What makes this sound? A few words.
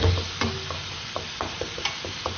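frying pan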